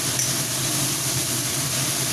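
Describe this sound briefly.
Sliced onions and chillies sizzling in hot oil in a kadai while a metal spatula stirs and scrapes them.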